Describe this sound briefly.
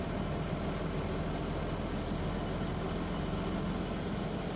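Diesel engine of a double-decker bus running, heard from the back seat: a steady low hum.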